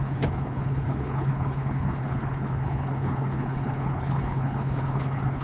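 Steady low hum of the Renault Kadjar's 1.3 TCe petrol engine idling, heard inside the cabin, with a few faint clicks as a finger taps the touchscreen.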